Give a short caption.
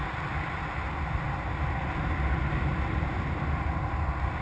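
Steady rush of air over the camera microphone on a hang glider in flight, with no changes or breaks.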